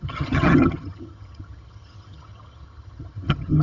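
Seawater sloshing and splashing around a camera bobbing at the surface, in two loud surges about three seconds apart, with a low wash of waves between them.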